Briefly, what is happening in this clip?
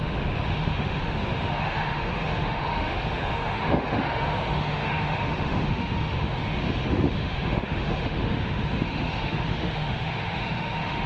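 Boeing 787 jet engines running at taxi power, a steady rush with a faint high whine as the airliner taxis.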